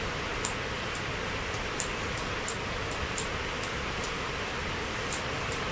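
Steady low hiss with faint, irregular clicks, about one or two a second, from the computer pointing device as numbers are handwritten on screen.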